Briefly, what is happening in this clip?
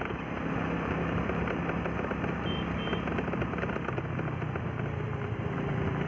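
Motorbike engine running steadily at cruising speed, with a constant low hum under road and wind noise from riding.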